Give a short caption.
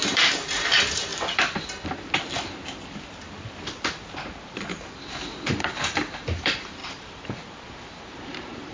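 A kitten's paws and claws tapping and scrabbling on a hard shelf and a plastic cat toy with a dangling wire lure.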